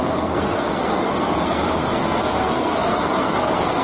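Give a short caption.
Surf breaking and washing in, a steady rush of sea noise.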